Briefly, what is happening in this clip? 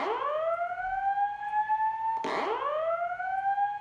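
Simplex 4903-9194 speaker strobe sounding the whoop evacuation tone of a voice-evac alarm cycle.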